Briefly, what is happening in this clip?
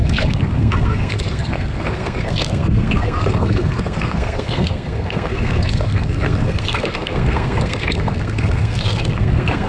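Kayak being paddled: water splashing and dripping from the paddle and lapping at the hull, with many short irregular splashes. Wind rumbles on the microphone underneath.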